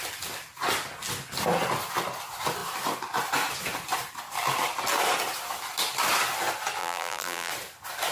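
Packaging being handled while items are unwrapped: corrugated cardboard sleeves and plastic air-cushion wrap rustling and crinkling in a run of short scraping crackles, the loudest in the second half.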